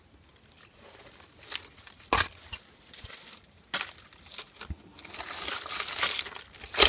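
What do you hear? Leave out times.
A hand rummaging through dry leaves, grass stems and stones in damp soil: scattered crackles and a few sharp knocks.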